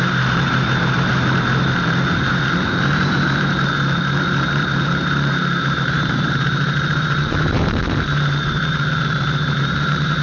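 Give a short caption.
FPV quadcopter's electric motors and propellers whining steadily through the onboard camera.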